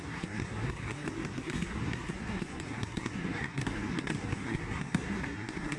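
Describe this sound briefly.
A dense, continuous barrage of firecrackers and fireworks, a rapid unbroken crackle of bangs with aerial shells bursting overhead.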